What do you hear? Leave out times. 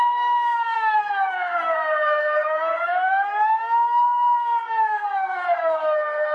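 Emergency warning siren wailing.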